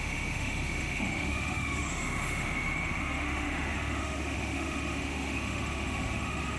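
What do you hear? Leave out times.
Fire truck's diesel engine idling low while its reverse alarm beeps repeatedly as it backs into the station bay.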